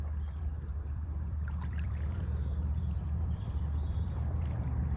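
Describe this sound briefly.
Small waves lapping and trickling at the shoreline, under a steady low rumble.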